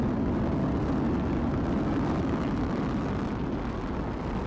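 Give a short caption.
Space Shuttle launch roar.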